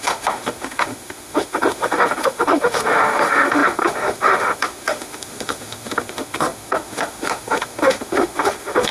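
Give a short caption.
Hand fish scaler scraping the scales off a sunfish on a fillet board.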